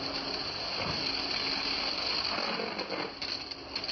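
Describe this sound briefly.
Upright bagless vacuum cleaner running over carpet, with short bursts of crunching and rattling as bits of debris are sucked up into the clear canister.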